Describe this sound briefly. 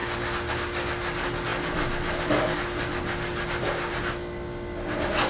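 Hair curl sponge rubbed in repeated scrubbing strokes over short, coarse 4C hair.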